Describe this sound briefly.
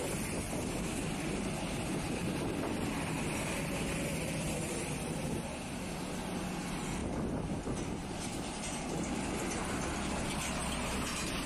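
Road traffic passing close by: diesel container trucks, cars and motorcycles going past with engine and tyre noise.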